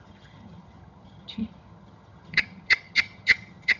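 A person clucking with the tongue to urge a trotting horse on: five short, sharp clicks in quick succession, about three a second, starting about halfway through.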